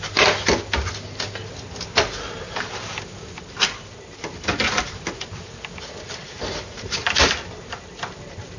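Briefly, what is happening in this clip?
Irregular light clicks and knocks of wooden tricopter airframe parts and bolts being handled and fitted together on a glass-topped workbench.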